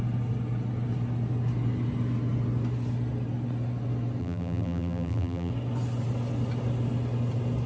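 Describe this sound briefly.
Steady low hum, with a few faint clicks and knocks.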